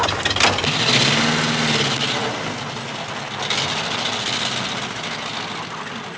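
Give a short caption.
Jeep engine running as the vehicle drives off through snow.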